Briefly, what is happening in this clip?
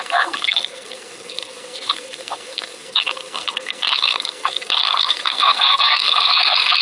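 Water noise heard through an underwater camera housing trailing on a fishing line.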